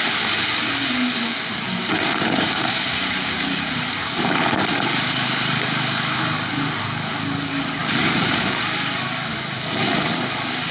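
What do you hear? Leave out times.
Water splashed in pans and buckets onto a pile of smouldering wood, hissing and sizzling in about five surges as it turns to steam: quenching the burning wood into charcoal.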